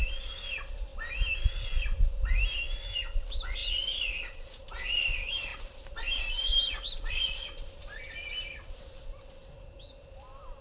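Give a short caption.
Male lappet-faced vulture calling while mating.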